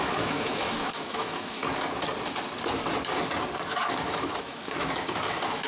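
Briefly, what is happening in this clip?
Chopped celery sizzling in a little oil in a nonstick frying pan, stirred with a wooden spatula that scrapes and clicks against the pan.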